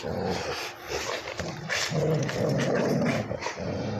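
Several dogs tussling over a chew toy, panting, with short low vocal sounds from the dogs and irregular scuffling noises.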